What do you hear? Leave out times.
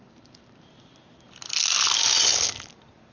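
Chocolate chips poured into a glass mixing bowl of cookie dough.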